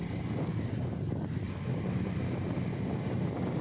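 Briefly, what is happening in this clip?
Motorcycle engine running at a steady pitch while riding along a road, with a constant hiss of wind and road noise over it.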